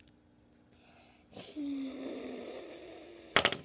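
A person making a long, breathy, hissing sound by mouth for about two seconds, with a short low voiced note near its start. It is followed by a few sharp clicks of plastic toy pieces knocking together, the loudest sound, near the end.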